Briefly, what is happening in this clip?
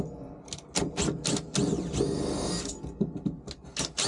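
Cordless drill with a larger bit boring out a pilot hole in a pickup's bed floor to take a rivnut.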